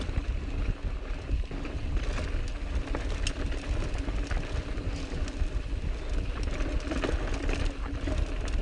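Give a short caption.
Mountain bike descending dusty, rocky singletrack: tyres running over dirt and rock, the bike clattering with quick clicks and rattles over the bumps, over a steady wind rumble on the camera microphone.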